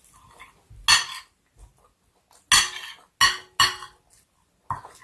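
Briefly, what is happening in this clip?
Metal knife and spoon clinking against a plate as food is cut.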